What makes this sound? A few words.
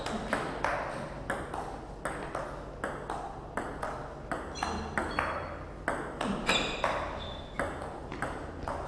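table tennis ball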